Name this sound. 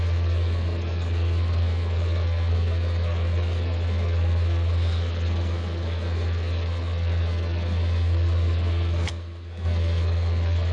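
hum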